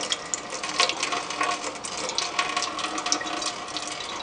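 Liquid from a can of tomatoes pouring in a thin stream into a metal bowl, trickling and splashing with many small drips, the stream thinning slightly toward the end.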